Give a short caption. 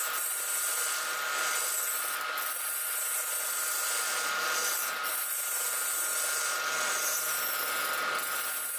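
A wood lathe runs with a steady whine while a hand-held hollowing tool scrapes and cuts inside the mouth of a spinning wooden vase.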